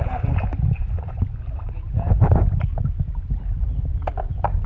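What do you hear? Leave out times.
Water sloshing and splashing close to the microphone as someone moves through a shallow river, over a low rumble of wind on the microphone.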